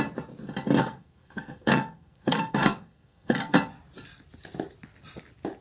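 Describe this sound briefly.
Wrench turning a nut down onto a brass closet bolt at the base of a porcelain toilet bowl.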